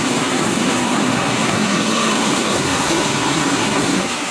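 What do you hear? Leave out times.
Portable air compressor running steadily, a continuous small-engine drone.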